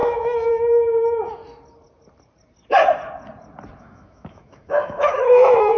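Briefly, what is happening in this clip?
Indian street dogs howling: four drawn-out pitched calls.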